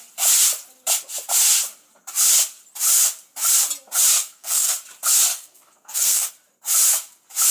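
Bristle broom scrubbing a wet concrete floor in short, even back-and-forth strokes, about two a second.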